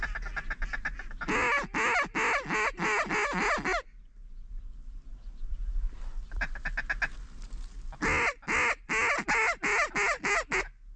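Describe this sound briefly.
Mallard duck call blown to work passing ducks.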